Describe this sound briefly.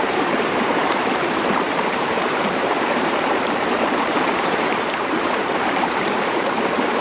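Shallow rocky stream rushing and splashing over stones, a steady, unbroken rush of water.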